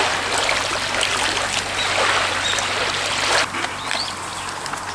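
Outdoor seaside ambience: a steady wash like water lapping, with a few short high bird chirps a little past the middle.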